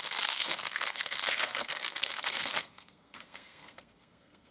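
Foil wrapper of a trading card pack being torn open and crinkled by hand, a loud crackly rustle that stops about three seconds in. After it come softer rustles and small clicks as the cards are handled.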